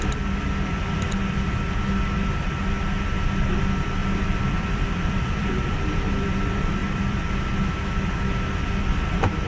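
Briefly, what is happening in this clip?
Steady low hum and hiss of background equipment noise, with a thin steady whine above it, broken by a few faint clicks.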